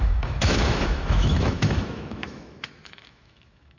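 A single gunshot about half a second in, echoing in a large, hard-walled gymnasium and dying away over about two seconds. A few light clicks follow as the echo fades.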